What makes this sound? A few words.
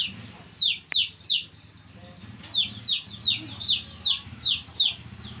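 chick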